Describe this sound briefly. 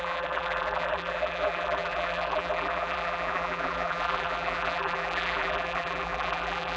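Sapporo Municipal Subway Tozai Line rubber-tyred train pulling away from the platform.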